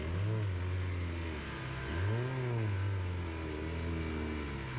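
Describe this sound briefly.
Car engine revving up and dropping back several times, with steady hiss behind it.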